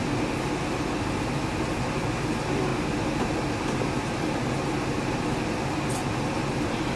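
Yurikamome 7300 series rubber-tyred automated guideway train running between stations, heard from inside the front car as a steady running noise of tyres, motors and car body.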